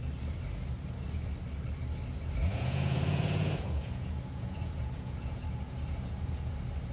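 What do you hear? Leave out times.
Old square-body truck's engine idling, blipped up in several short revs that rise and fall in pitch. Brief high squeaks come with some of the revs.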